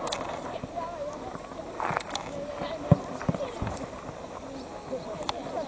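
Middle-school footballers calling out across the pitch, with scattered thuds of a football being kicked and played. The loudest kick comes a little past halfway.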